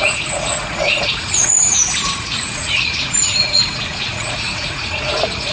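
Birds chirping and calling over a steady high insect drone, with a few soft knocks.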